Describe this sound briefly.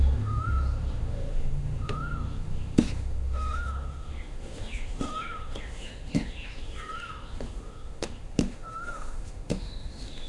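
Fingers mixing wet rice and moong dal on a plate: sticky squishing with many small wet clicks.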